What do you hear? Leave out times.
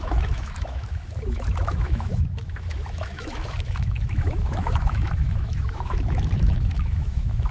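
Canoe paddle strokes in calm water: the blade dipping and pulling, with water splashing and trickling off the paddle in small irregular spatters over a steady low rumble.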